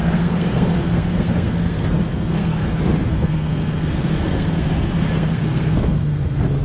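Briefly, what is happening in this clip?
Snowmobile running at a steady cruising speed, its engine note holding nearly level in pitch, with wind rushing over the microphone.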